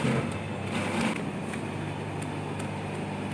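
Boiled potatoes and vegetables being mashed in a large aluminium vessel with steel pots pressed down as mashers, giving a couple of thuds about half a second and a second in. A steady low mechanical hum runs under it.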